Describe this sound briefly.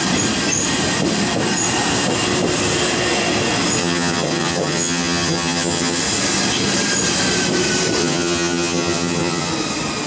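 Nishitetsu 5000-series electric train running in beside the platform, louder as it draws close. Its wheels clack over rail joints and points.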